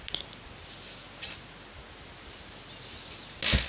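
A thin plastic pick-up stick snapped by hand: one loud, sharp crack near the end, after a faint click a moment in.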